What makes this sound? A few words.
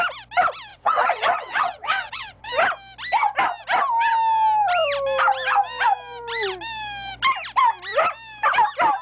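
squeaky toy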